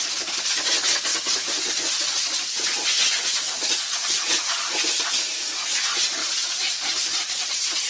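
Compressed-air blow gun hissing loudly and continuously as it blasts dirt off a Volkswagen engine case, the hiss flickering as the nozzle is moved over the metal; it cuts off sharply at the very end.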